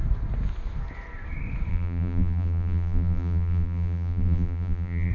schönfeldstraße, Munich 德國 - Bells and birdsong
walking in the Street, Bells and birdsong
Munich, Germany, 11 May